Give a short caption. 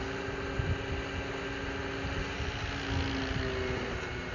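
Farm tractor engine running as it tows a manure spreader across a field.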